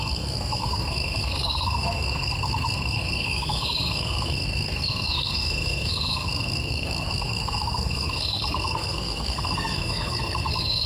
中路坑桃米里, Puli Township - Sound of insects and birds
Birds called, Sound of insects
Zoom H2n MS+XY
Nantou County, Puli Township, 手作步道, 6 May 2016